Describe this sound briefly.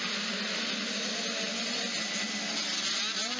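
A pack of two-stroke dirt bikes revving hard together at a race start.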